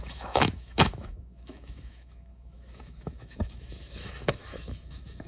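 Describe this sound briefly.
A paper mailer being handled and opened.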